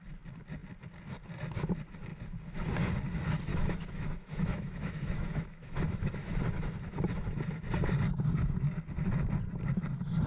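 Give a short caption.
Wind buffeting the camera microphone.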